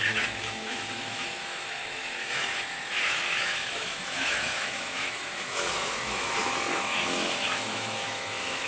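Small pump motor of a cordless power-spray gun buzzing steadily while it sprays water.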